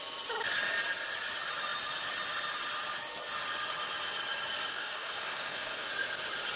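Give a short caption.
Bandsaw cutting a thick wooden blank along a curve: a steady sawing noise with a thin high whine from the running blade, easing briefly a few times as the work is turned.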